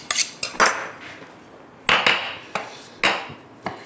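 Kitchen knife chopping cherry tomatoes on a wooden chopping board: a few quick knocks of the blade on the board, then after a short pause slower, irregular single chops.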